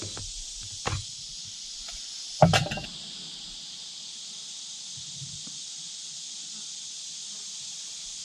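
A few clicks and knocks from a glass French press, its lid and plunger handled on a wooden bench, the loudest about two and a half seconds in, then the plunger is pushed slowly down with little sound. A steady high-pitched chorus of insects runs underneath.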